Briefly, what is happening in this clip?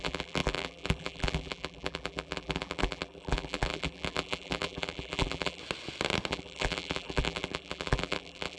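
Fireworks going off in a dense, unbroken barrage.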